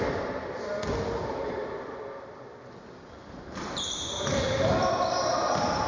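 Indoor basketball game sounds in an echoing gym: a ball bouncing on the hardwood court and players' voices. From about three and a half seconds in, sneakers squeak on the floor and the voices pick up.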